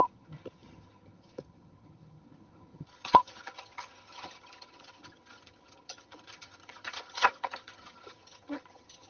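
A few sharp clicks, then a busy run of plastic knocks and clicks as an air conditioner's indoor unit is lifted and hooked onto its wall mounting plate. One knock near the start of that run and another about three-quarters through are the loudest.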